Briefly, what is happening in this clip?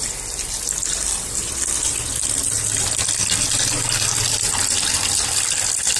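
Water poured from a plastic jug into a hot kadai of fried, spiced potatoes and cauliflower.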